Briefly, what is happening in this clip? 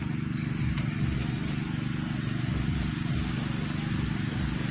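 A steady low mechanical hum runs throughout, with chewing and a few sharp clicks of a spoon and chopsticks against the dishes.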